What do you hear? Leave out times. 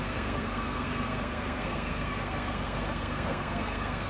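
A large engine running steadily with a low drone, under indistinct voices.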